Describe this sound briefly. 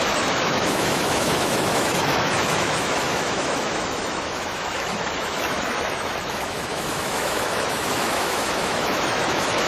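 Ocean surf.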